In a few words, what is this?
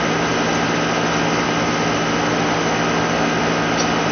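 motor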